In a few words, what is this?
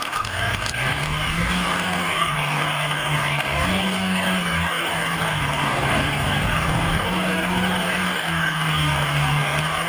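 tricopter motors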